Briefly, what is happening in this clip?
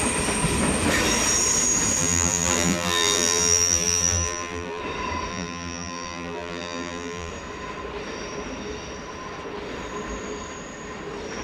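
SBB RABe 501 Giruno electric train rolling slowly through curves and points, its wheels squealing in several high, shifting tones over a steady rumble.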